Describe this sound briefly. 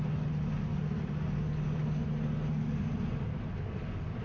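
Massey Ferguson tractor engine running steadily under load, driving a flail topper as it cuts grass, heard from inside the cab.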